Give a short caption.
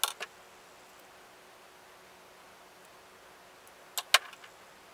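Light, sharp clicks and taps of a small screwdriver working on a plastic servo case as its screws are driven in, coming in five short spaced clusters.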